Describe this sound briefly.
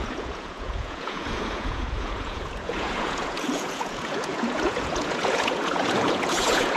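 River current rushing and splashing through a riffle.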